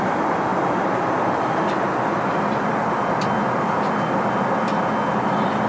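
Steady airliner cabin noise from the Airbus A380's airflow and engines, an even rushing hiss with no change in level. Three faint clicks come through it, about one and a half, three and four and a half seconds in.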